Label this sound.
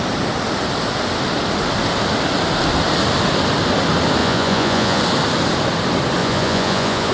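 ocean surf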